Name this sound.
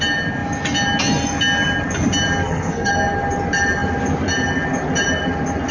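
train horn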